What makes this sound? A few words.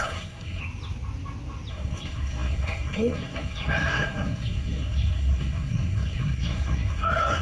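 rooster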